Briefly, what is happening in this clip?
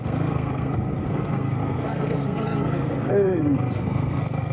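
Yamaha MT-15's single-cylinder engine running at steady low revs as the motorcycle rides slowly over a rough, stony dirt track.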